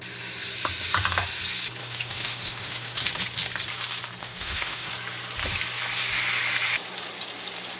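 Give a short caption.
Tteokgalbi patties frying in oil in a stainless steel pan.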